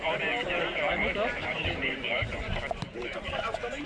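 Indistinct men's voices talking and calling out on a football pitch, with one sharp click about three seconds in.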